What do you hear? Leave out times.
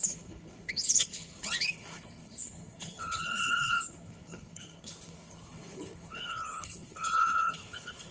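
Baby macaques calling.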